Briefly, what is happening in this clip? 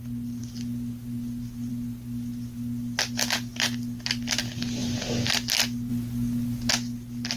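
3x3 Rubik's cube being turned by hand during a solve: quick clusters of sharp plastic clicks as the layers are rotated, with pauses between bursts, over a low steady hum.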